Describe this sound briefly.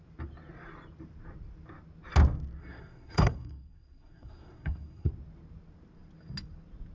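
A slide hammer hooked on the rim of a corrosion-seized boat steering wheel, its sliding weight driven against the stop.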